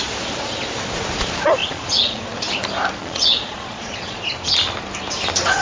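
Parrots in an aviary calling: short, high chirps repeat about every second and a quarter, with one louder, lower squawk that slides in pitch about one and a half seconds in. A few sharp clicks come near the end.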